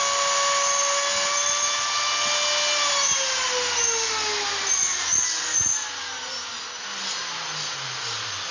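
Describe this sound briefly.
CNC router spindle motor running with a steady high whine.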